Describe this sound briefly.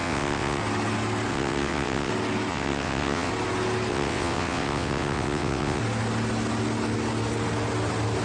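Concrete mixer truck's diesel engine running steadily, turning the drum while concrete is poured down the chute; its pitch shifts a little now and then.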